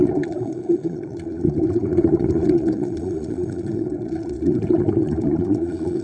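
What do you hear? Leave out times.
Muffled underwater sound picked up by a submerged camera.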